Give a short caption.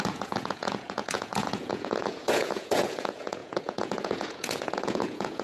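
Fireworks and firecrackers going off without a break: a dense, irregular crackle of pops and bangs.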